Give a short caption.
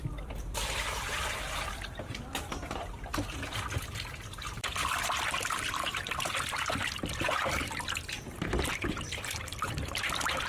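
Water splashing and sloshing in a large stainless steel basin as raw cow ribs are rubbed and rinsed by hand.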